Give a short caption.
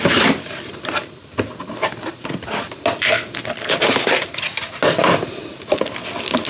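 Cardboard packaging and a plastic bag being handled while a box is unpacked. Irregular crinkling and rustling with a few sharper clicks and scrapes of cardboard.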